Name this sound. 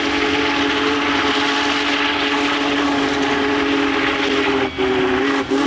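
steam whistle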